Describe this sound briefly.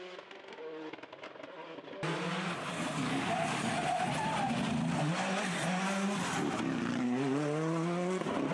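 Hyundai i20 R5 rally car's turbocharged four-cylinder engine at full stage pace.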